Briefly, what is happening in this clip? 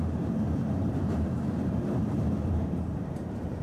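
Steady low rumble of an electric train running on the JR Nara Line, heard from inside the train.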